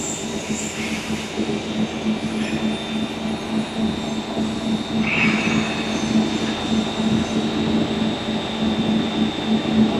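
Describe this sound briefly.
A three-colour 650 film printing machine with double drying ovens running: a steady mechanical drone with several sustained hums and whines as the printed film web runs through the rollers.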